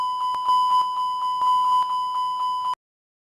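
Airbus A320 master warning aural alert, the continuous repetitive chime: a loud, steady high tone with rapid repeating pulses that lasts about three seconds and cuts off abruptly. It signals a red-warning-level failure and goes with the flashing red MASTER WARN light.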